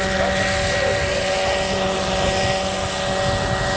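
Turbine-powered large-scale RC Eurocopter EC-145 model helicopter hovering low, its turbine and rotors running steadily with a high whistle over a constant rushing sound.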